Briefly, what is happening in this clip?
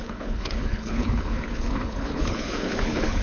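Trek Fuel EX 8 full-suspension mountain bike ridden down a dirt trail: a steady rumble of tyres on dirt with scattered rattles and clicks from the bike over bumps, and wind on the camera microphone.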